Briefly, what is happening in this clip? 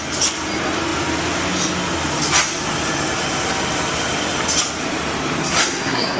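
Mitsubishi Fuso dump truck's diesel engine labouring steadily in low gear as the heavily loaded truck crawls round a tight hairpin bend. Many sharp clicks or knocks come over it.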